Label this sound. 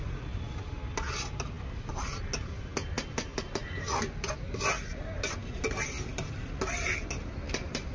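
spoon in pan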